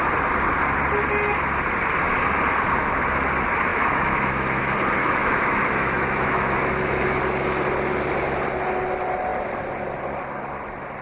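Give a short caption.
Steady road and wind noise of a car at motorway speed.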